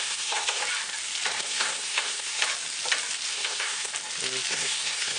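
Flat rice noodles sizzling in a hot nonstick skillet while a plastic spatula stirs and scrapes them against the pan. A steady sizzle runs under many quick scraping strokes.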